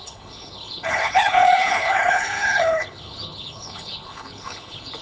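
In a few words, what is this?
rooster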